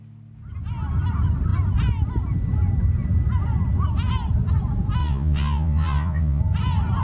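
Many gulls calling over and over, their overlapping calls starting about a second in, with wind rumbling heavily on the microphone.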